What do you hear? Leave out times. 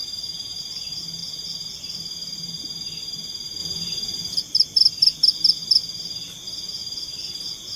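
Tropical forest night chorus of insects and frogs. A steady high-pitched trill runs with a faint regular ticking.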